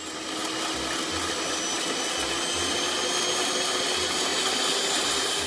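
Toy electric hand mixer's small motor running with a steady whir.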